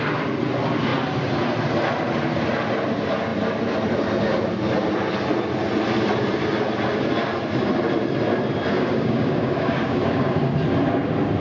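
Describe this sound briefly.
Boeing 737-800's twin CFM56-7B turbofan engines at climb power just after takeoff.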